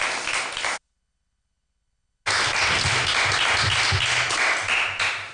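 Audience applause at the end of a lecture: a dense patter of hand claps. The sound cuts out completely for about a second and a half, then the applause returns and fades away near the end.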